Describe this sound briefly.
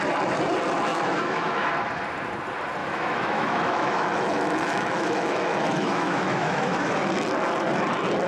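Loud jet noise from a Mitsubishi F-2 fighter's single F110 afterburning turbofan as the jet maneuvers overhead, the tone sweeping slowly up and down as it passes.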